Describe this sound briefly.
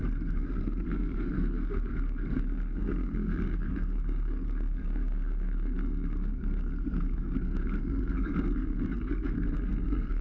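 Polaris RZR 570 side-by-side's single-cylinder engine running steadily while driving along a dirt trail.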